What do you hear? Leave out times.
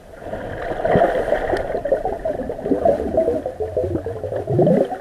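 Underwater gurgling and bubbling of sea water heard through a submerged camera.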